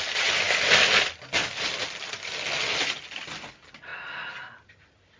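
Plastic wrapping crinkling and rustling as a camera body is unwrapped, loud for about three seconds. A short breathy gasp follows about four seconds in.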